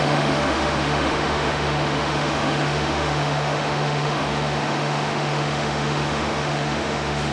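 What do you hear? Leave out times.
Freight train boxcars rolling past: a steady noise with a low hum.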